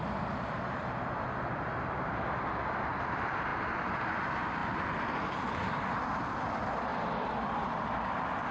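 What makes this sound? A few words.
ambient noise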